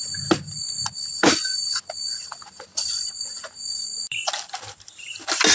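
Four sharp knocks as heavy oil palm fruit bunches are heaved into a rattan basket, the loudest near the end. A steady high insect drone runs behind them and stops a little past halfway.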